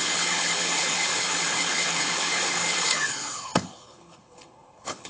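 Hot-air heat gun blowing steadily with a whine, heating a phone's camera lens glass. About two and a half seconds in it is switched off and the whine falls away as the fan winds down, followed by a sharp click and a couple of light knocks.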